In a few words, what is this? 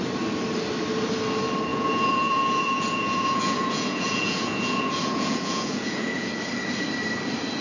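freight train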